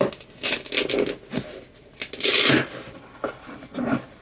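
A mailing envelope being handled and torn open: a run of short rustles and crinkles, with a longer rip about halfway through that is the loudest sound.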